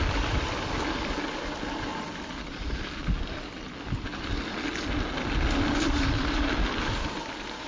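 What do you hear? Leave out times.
Mountain bike riding down a trail: a steady rush of wind on the ride-along camera's microphone and the rumble of tyres on dirt, with the bike rattling and clicking throughout. It grows louder and eases off several times as speed changes.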